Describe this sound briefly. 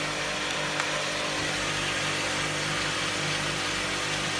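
Hoover front-loading washing machine's drum motor humming steadily as the drum turns wet laundry at low speed, trying to even out a load that is still unbalanced before the final spin.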